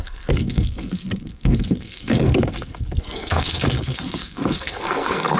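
Clatter and knocks on a plastic fishing kayak as a small snapper hooked on a rattling lipless lure is handled, with the lure's rattle jangling. There are several sharp knocks, the loudest about two and a half and three and a half seconds in.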